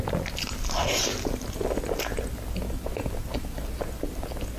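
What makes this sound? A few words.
eating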